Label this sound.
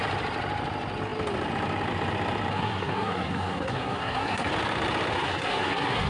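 golf cart engine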